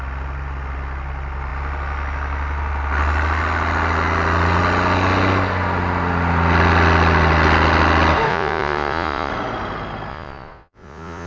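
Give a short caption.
Diesel tractor engines working and revving, heard in three takes with abrupt cuts between them. In the last take a tractor pulling a loaded silage trailer accelerates hard, its engine pitch climbing in steps.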